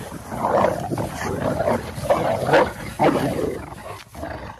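Cane Corso dogs growling in rough play-fighting, a run of loud, irregular rasping growls.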